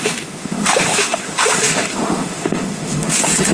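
A hooked pike thrashing and splashing at the water's surface as it is reeled in beside an inflatable boat: a few separate splashes, then a denser burst of splashing with sharp knocks near the end.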